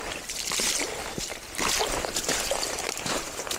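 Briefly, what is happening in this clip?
Footsteps of a person in waders walking over streambank gravel and dry leaf litter: irregular crunching steps with short pauses.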